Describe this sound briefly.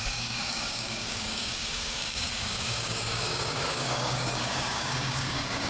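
AZL Z scale GP38-2 model locomotive running around a track loop.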